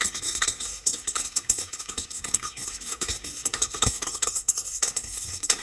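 Wire whisk beating milk and yeast in a stainless steel mixing bowl, a rapid, continuous clatter of the wires against the metal.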